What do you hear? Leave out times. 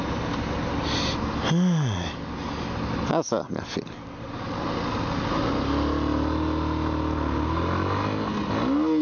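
A Yamaha Factor 150's single-cylinder four-stroke engine running under way, with heavy wind rushing past.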